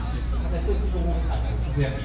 Ministry of Education, Taipei City, Taiwan - occupied the Ministry of Education
Protest site, High school students occupied the Ministry of Education
Please turn up the volume a little. Binaural recordings, Sony PCM D100+ Soundman OKM II